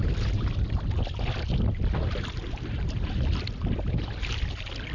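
Wind rumbling on the microphone over water splashing and slapping against a touring kayak's hull and paddle as it is paddled through choppy lake water.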